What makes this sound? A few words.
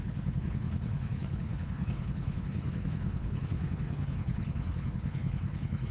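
ATV engine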